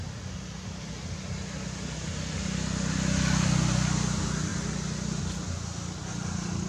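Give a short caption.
Engine of a passing motor vehicle.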